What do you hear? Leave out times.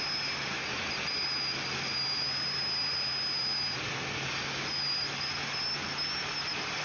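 Vehicle driving at speed on an open road, heard from an outside-mounted camera: a steady rush of wind and road noise.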